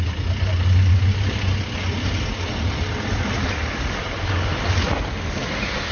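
Engine of an open safari canter running as the vehicle travels, a steady low rumble that swells slightly about half a second in.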